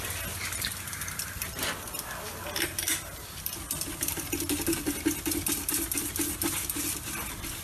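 Kenmore ceiling fan running with a faint low motor hum. Two sharp clicks come about three seconds in, then a soft rhythmic rubbing repeats several times a second as a hand brushes and slows the spinning blades.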